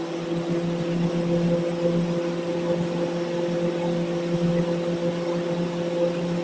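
A faint, steady hum of several held low tones, unchanging throughout.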